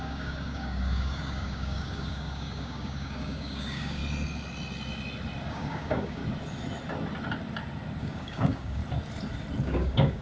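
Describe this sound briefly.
Caterpillar 325D tracked excavator's diesel engine and hydraulics running steadily while it works.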